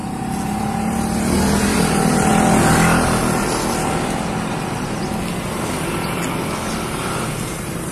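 A motor vehicle's engine passing by, swelling to its loudest about two and a half seconds in and then fading to a steady hum.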